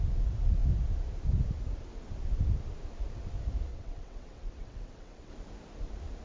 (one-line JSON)
{"title": "Anochecer en el mirador de Amantaní.", "date": "2010-07-08 19:28:00", "latitude": "-15.67", "longitude": "-69.71", "altitude": "4055", "timezone": "America/Lima"}